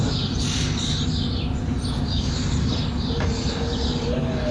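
Birds chirping faintly over low outdoor background noise, with a single light knock about three and a half seconds in.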